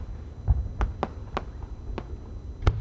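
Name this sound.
fireworks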